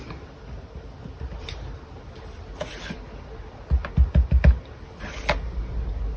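Clear stamp on an acrylic block dabbed several times onto an ink pad: a quick run of about five soft low thumps about three and a half seconds in. Light clicks and paper rustles around it as the block is handled and then pressed onto paper.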